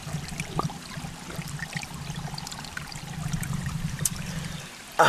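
Cold spring water trickling over mossy rocks close to the microphone as a man puts his mouth to it and drinks. Near the end comes a short, loud voiced gasp that falls in pitch.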